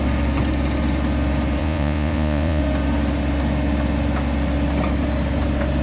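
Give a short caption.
Excavator's diesel engine running steadily, with a constant hum. A few faint clicks and scrapes come from the bucket as it is drawn across the dirt to grade the pit floor.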